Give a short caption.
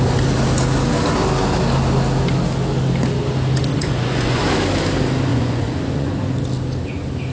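Traffic noise: a steady low engine hum that swells and fades as vehicles pass. Scattered light clinks of a metal spoon and fork against a plastic bowl sound over it.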